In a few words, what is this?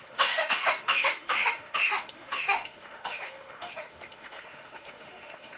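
cough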